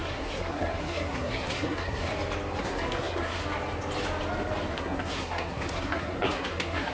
Centro Histórico, Málaga, Prowincja Malaga, Hiszpania - Squeak
A narrow, high walled street in Malaga. You can hear the locals and tourists passing by, their footsteps resonating. In the background the constant hum of air conditioners. Recorded with Zoom H2n.
Málaga, Málaga, Spain